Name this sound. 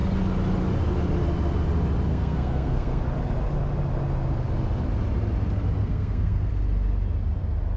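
vehicle engine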